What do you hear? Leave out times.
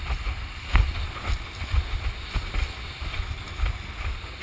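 Wind buffeting a small action camera's microphone during windsurfing, a gusty rumble over the steady hiss of water rushing past the board. A few faint knocks come through now and then.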